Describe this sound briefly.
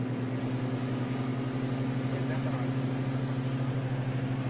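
Piper Seneca III's two turbocharged six-cylinder piston engines and propellers droning steadily inside the cockpit on final approach.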